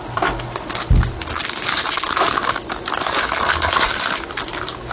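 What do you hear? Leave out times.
A foil trading-card pack being torn open and crinkled by hand.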